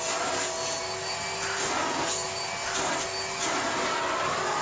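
Hitachi CV50-D upright vacuum cleaner running on carpet with a steady motor hum, smooth and quiet. A few brief hissy surges come and go in the first few seconds.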